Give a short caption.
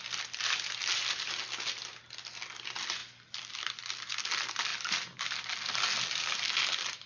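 Clear plastic packaging and small plastic bags of diamond-painting drills crinkling as they are handled, with a few brief pauses.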